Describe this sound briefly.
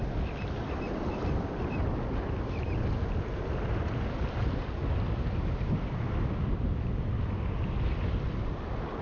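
Small surf waves washing up onto the sand at the water's edge, with heavy wind buffeting on the microphone.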